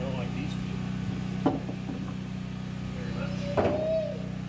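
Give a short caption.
Flat fieldstones being shifted and set down on a plywood subfloor.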